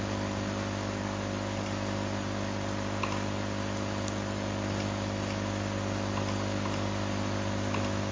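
Steady electrical mains hum, with a few faint computer mouse clicks scattered through the second half.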